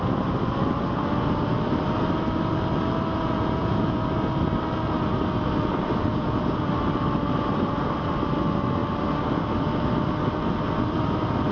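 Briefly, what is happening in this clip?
Electric motor of a C1 Chaser FPV flying wing whining steadily under wind rush.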